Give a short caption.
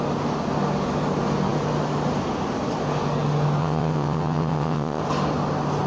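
Air-conditioned LHB passenger coaches rolling slowly past as the train pulls out, a steady rumble of wheels on rail with a steady low hum.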